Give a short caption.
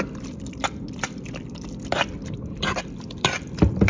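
A spoon stirring thick, creamy macaroni and cheese in a pot.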